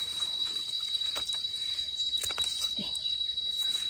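A steady, high, unbroken insect trill, with a few faint clicks and rustles in the leaf litter as a wild mushroom is cut out with a knife.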